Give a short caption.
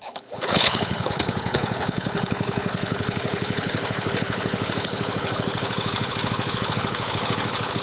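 A Lifan KP230 8 hp single-cylinder four-stroke engine being started: a few clicks.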